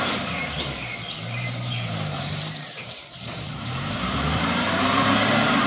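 Maruti Suzuki Omni van's three-cylinder petrol engine revving hard in two long surges, its pitch climbing and then sagging, with a dip about three seconds in. The rear-wheel-drive van is stuck and straining under load to climb up out of the field.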